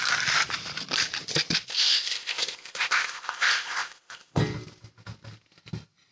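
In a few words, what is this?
plastic bag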